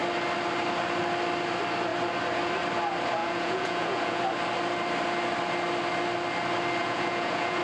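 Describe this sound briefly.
Metrolink commuter train idling at the platform: a steady, loud mechanical hum with a constant low tone that holds unchanged.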